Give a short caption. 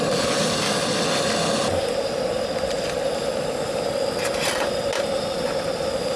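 Meat sizzling in a pan on a portable camping gas stove.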